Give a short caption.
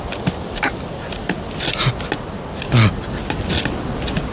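A sheep's hooves shifting on a rock: scattered soft clicks and scrapes, with a couple of brief rustles, over a faint steady hiss.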